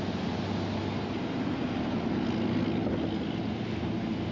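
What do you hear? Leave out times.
Truck driving along: steady engine and road noise, the engine's pitch stepping up and down several times as its speed changes.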